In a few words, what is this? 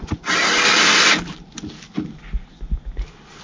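cordless drill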